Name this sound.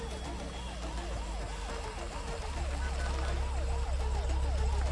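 police siren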